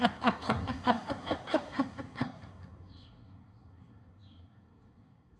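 A person laughing in a quick, even run of short 'ha' syllables that fade away over about three seconds, followed by a few faint high chirps.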